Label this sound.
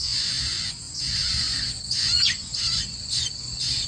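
insects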